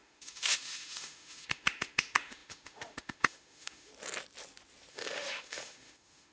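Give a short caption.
Barbershop handling sounds.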